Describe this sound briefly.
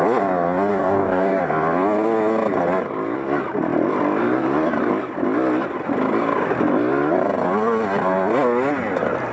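Dirt bike engine revving up and down over and over as the bike pushes through deep water, with water splashing around the front wheel.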